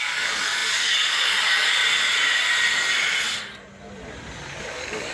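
Handheld power tool cutting with a steady hiss that stops about three and a half seconds in.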